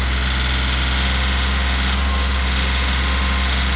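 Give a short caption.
Compact tractor engine running steadily while its backhoe digs and moves soil.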